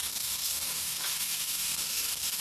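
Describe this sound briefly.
Steady hiss of water spraying from a garden hose onto a plastic slip-and-slide sheet, with a few faint clicks.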